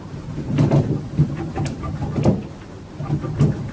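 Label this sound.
scrubbing cloth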